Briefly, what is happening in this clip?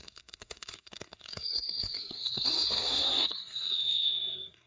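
Firework fountain (Grand Patriot Unicorn Fountain) crackling with rapid pops.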